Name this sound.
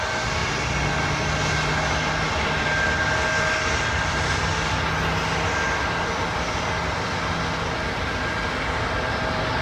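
jet engine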